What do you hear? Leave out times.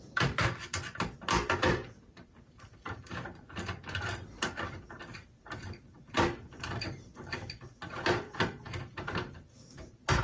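Hand screwdriver tightening the screws of a CPU heatsink-and-fan assembly on a PC motherboard.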